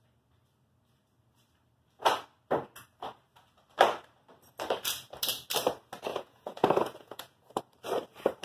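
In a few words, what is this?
knocking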